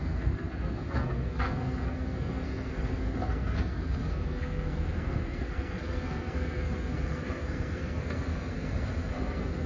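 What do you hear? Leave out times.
Heavy diesel engines of mining excavators and dump trucks running steadily with a low drone and a faint steady hum, with a few sharp knocks scattered through.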